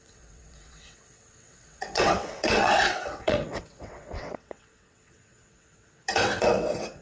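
A metal spoon scraping and clinking against a ceramic serving plate as cooked carrot halwa is spread out on it. It comes in three short bouts of clatter, about one and a half, three, and six seconds in.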